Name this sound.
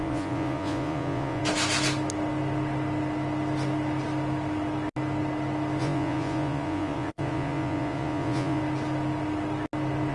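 machine hum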